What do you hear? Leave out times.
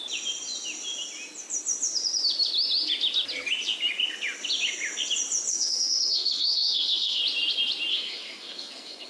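Songbirds singing.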